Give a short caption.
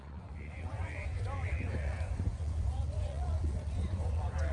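Drag cars' engines revving and accelerating hard, loud, with the engine pitch climbing and dropping several times.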